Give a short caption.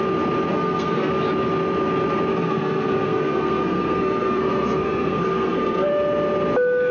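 Steady cabin roar of a CRJ-200 in flight, with the whine of its rear-mounted GE CF34 turbofans as steady tones over a loud rush of air.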